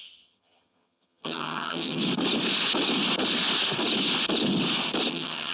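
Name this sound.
gunshot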